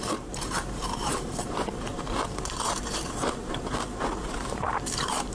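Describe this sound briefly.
A person biting and chewing mouthfuls of powdery freezer frost, close to a clip-on microphone: a dense, irregular run of crisp crunches.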